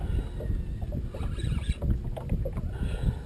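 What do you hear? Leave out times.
Water lapping against a small boat's hull with wind rumbling on the microphone, and scattered knocks and clatter from movement on the deck.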